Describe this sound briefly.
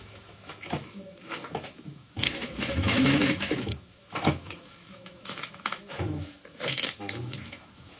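Sewing machine stitching in bursts.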